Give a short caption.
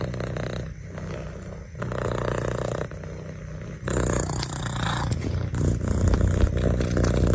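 A cat purring loudly right at the microphone.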